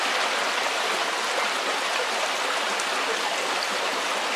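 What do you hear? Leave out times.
Steady rushing of a forest river or stream.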